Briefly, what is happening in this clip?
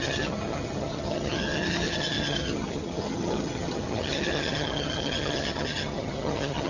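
Wind rushing over the microphone on a sailboat's deck during reefing of the mainsail.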